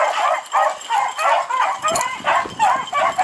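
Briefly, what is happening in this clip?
A pack of beagles baying together, many voices overlapping without a break: the hounds are in full cry, running a rabbit's scent trail.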